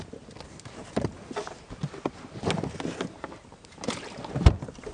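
A plastic cooler lid being lifted and dropped shut in a boat, with a string of knocks and clatters and one sharp thump about four seconds in. A short falling squeal comes just before the end.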